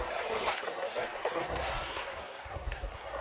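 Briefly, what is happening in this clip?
Wind buffeting the microphone in irregular low rumbles, over the sloshing and splashing of water in a shallow stony river.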